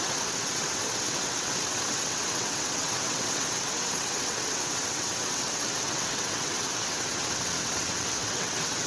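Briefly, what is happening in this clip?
Steady loud rushing of water, with a brighter high hiss over it.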